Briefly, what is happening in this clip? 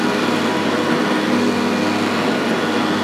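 Upright vacuum cleaner running steadily, its motor giving a few constant tones over an even rush of air.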